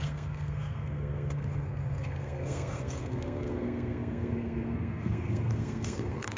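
Low, steady engine rumble, with pitched tones that slide slowly downward through the middle and a few sharp clicks near the end.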